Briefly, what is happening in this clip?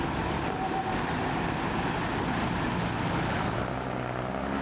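Heavy diesel truck engines running and revving up and down as trucks drive off a ferry barge up the loading ramp, the engine pitch rising and falling with the throttle.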